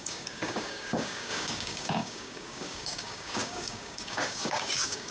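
A handful of light, short clicks and scrapes from a metal knife against a bowl and wire cooling rack as cream-cheese icing is scooped and spread onto a cookie.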